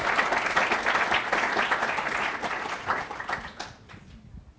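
Audience applauding, many hands clapping at once; the applause dies away about three and a half seconds in, leaving a few scattered claps.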